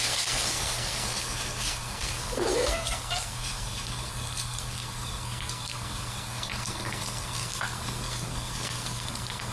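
A domestic cat gives one short meow about two and a half seconds in, its pitch dipping and then rising, after a brief rustling noise at the start; faint clicks and a steady low hum sit underneath.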